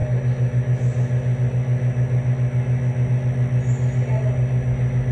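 A steady low electrical hum that pulses evenly about eight times a second.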